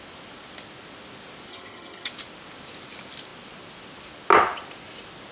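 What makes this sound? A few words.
battery cell handling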